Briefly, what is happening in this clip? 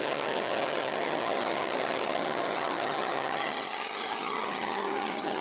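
Engines of several E-Mod race cars circling the short track, their pitch rising and falling as the cars come past and move away.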